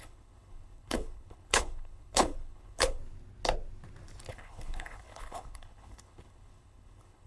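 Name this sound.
slime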